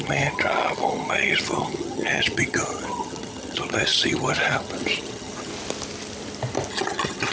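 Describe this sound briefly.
A man whispering close to the microphone.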